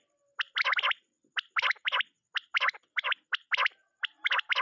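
Male common quail (batair) singing its sharp, repeated call. Each phrase is a single note followed by a quick run of two or three notes, and the phrases come about once a second.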